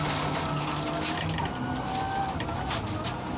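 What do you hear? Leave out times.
Mitsubishi Lancer Evolution X rally car's turbocharged four-cylinder engine heard from inside the cabin, pulling hard on a gravel stage, its note rising and dipping a few times as the throttle and gears change. Gravel clatters against the car with scattered sharp clicks.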